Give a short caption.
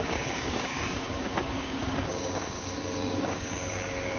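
Honda CBR250R's single-cylinder engine running at road speed.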